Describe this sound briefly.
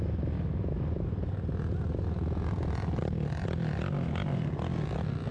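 ATV engine running steadily under way, with frequent knocks, scrapes and rattles throughout.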